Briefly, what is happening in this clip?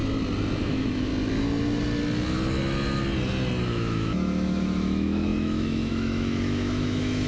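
Ducati Panigale V4 sportbike heard from onboard while ridden hard: the V4 engine's note climbs and falls with the throttle and gear changes, over wind rush on the microphone.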